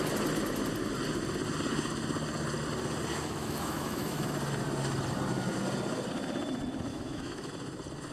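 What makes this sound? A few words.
aircraft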